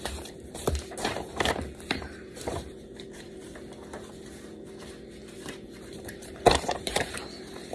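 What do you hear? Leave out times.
Sheets of paper being handled and shuffled through, a run of short rustles and scrapes.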